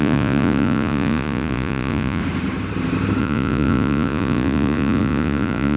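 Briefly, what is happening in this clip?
Triumph Scrambler 1200 XC's 1200 cc parallel-twin engine under way, its pitch repeatedly rising with throttle and dropping back as the bike accelerates and eases off.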